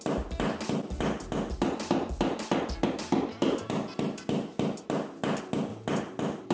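Quick, regular knocks, about three to four a second, as a hand screwdriver is worked into drywall.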